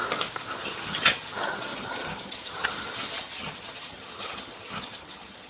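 Goats making a few soft, short calls just after a doe has given birth, with rustling and small clicks between them.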